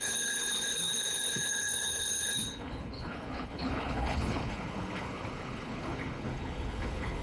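A steady high tone with strong overtones sounds for about two and a half seconds and cuts off. Then the Gotha T57 tram's running noise rises, a low rumble of wheels and motors as it gets moving, with a single sharp knock about four seconds in.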